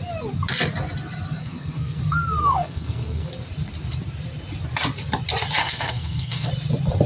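A kitten mews once, a short high call falling in pitch, about two and a half seconds in, with a fainter mew near the start. Two sharp clicks, the loudest sounds, come about one second and four and a half seconds in, and a patch of scuffling clicks follows the second one.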